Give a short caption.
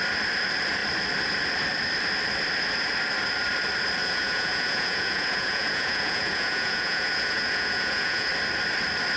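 Steady wind rush on a helmet-mounted action camera on a moving motorcycle, with the motorcycle's engine and road noise underneath. A high whistle runs through it and drifts a little in pitch.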